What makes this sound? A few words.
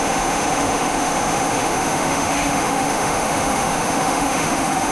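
hum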